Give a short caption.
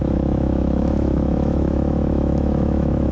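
Sport quad ATV engine running under way, heard close from the rider's seat.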